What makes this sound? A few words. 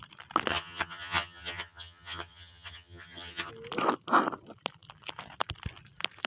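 boat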